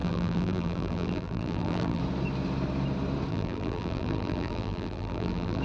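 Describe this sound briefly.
Steady engine drone and road noise of a moving vehicle heard from inside the cab.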